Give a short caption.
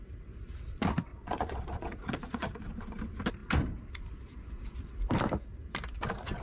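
Irregular clicks, knocks and metallic clinks of hand tools and parts as a CRT television is taken apart by hand: wires pulled and cut, pliers set down on a plastic tray, sheet-metal chassis panels handled.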